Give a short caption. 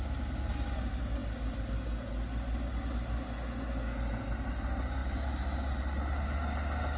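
Diesel engines of small crawler bulldozers and dump trucks running together in a steady low drone.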